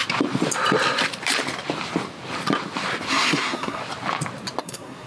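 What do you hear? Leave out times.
Firewood being split by hand with a blade: irregular sharp knocks and the cracking of wood as the logs split, with scraping and handling noise in between.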